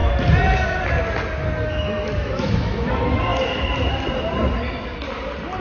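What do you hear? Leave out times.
Indoor volleyball play on a hardwood court: repeated ball hits and bounces.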